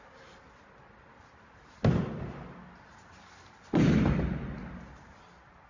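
A 185 lb atlas stone landing heavily twice, about two seconds apart, as it is loaded to a 50-inch height and dropped back to the floor; each thud has a booming tail, the second longer.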